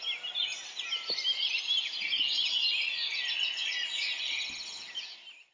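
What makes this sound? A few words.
birds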